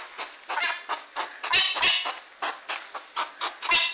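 Porcupine calling: a rapid, uneven run of short squeaky grunts and clicks, about three to four a second, with a few louder sharp clicks among them.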